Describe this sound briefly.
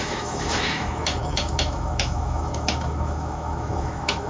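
Plastic push-buttons on a Hannspree LCD TV's front control panel clicking several times as they are pressed, over a faint low hum.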